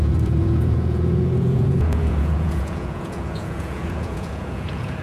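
Heavy truck engine and road noise heard from inside a moving vehicle as a dump truck passes close by: a deep engine drone, loud for the first two to three seconds, then easing off to steady road noise.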